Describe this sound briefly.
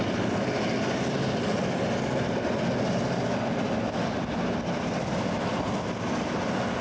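Freight train of loaded limestone hopper cars on the Duluth, Missabe and Iron Range Railway rolling past, a steady rumble of steel wheels on rail.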